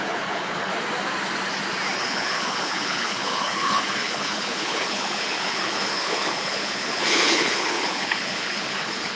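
Steady outdoor background hiss with no single clear source, with a faint high steady whine over it and a brief louder rush of noise about seven seconds in.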